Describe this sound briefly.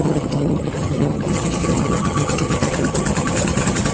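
Royal Enfield 500cc single-cylinder motorcycle engine running under way on a rough dirt track.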